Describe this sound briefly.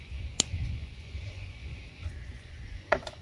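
Side cutters snipping through small plastic RJ45 connector pieces.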